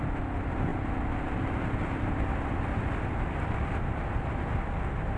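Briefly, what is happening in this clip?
A motorcycle being ridden at steady speed: loud wind rush over the microphone and road noise, with a faint engine hum whose pitch drifts slightly now and then.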